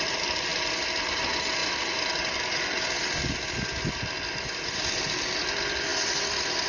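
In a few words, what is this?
wood lathe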